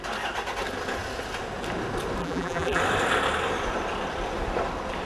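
A car's engine and road noise swelling to a peak about two and a half seconds in, then fading.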